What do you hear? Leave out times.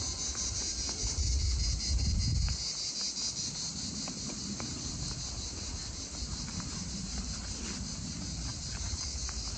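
A steady, high-pitched chorus of insects chirring. Low rumbles of wind on the microphone.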